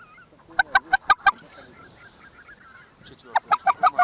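Geese honking: a quick run of about five loud honks about a second in, then a longer, faster run starting near the end, over faint calling of more distant geese.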